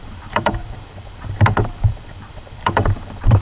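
A few separate sharp clicks from a computer keyboard and mouse, about a second apart, over a low steady hum.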